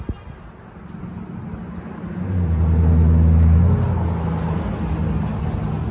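Ford F-350 Super Duty's 6.7-litre Power Stroke V8 turbo diesel idling, a steady low drone that swells louder for about a second and a half near the middle, around the exhaust tips, then eases back. A brief knock near the start.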